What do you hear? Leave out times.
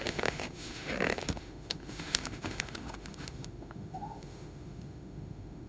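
Pages of a sticker book with glossy and foil sticker sheets being turned and handled.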